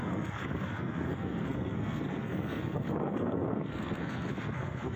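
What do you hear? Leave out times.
Steady rushing wind buffeting the microphone of a camera carried on a moving bicycle.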